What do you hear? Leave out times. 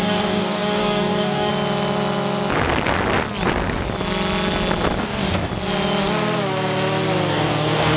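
Multirotor drone's motors and propellers humming under wind rushing over the microphone.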